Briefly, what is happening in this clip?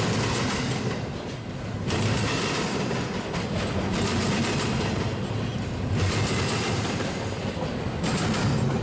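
Double-stack intermodal well cars of a freight train rolling past close by.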